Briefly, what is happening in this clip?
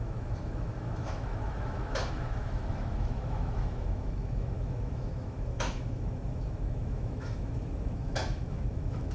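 Steady low hum of room noise with about seven sharp clicks and knocks scattered through it.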